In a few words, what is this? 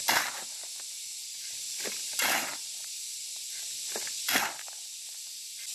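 hand tool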